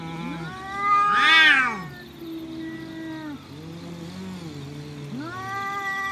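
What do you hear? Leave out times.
Two cats yowling at each other in a standoff.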